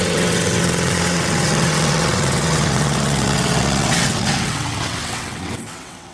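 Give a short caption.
Diesel engine of a Magirus Deutz pulling truck held at high revs under full load as it drags a weight sled, running rich with heavy black smoke.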